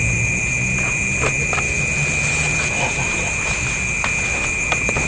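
Night insects calling in a steady, unbroken high-pitched drone at two pitches, over a low rumble. A few light clicks and taps, the sharpest about four seconds in.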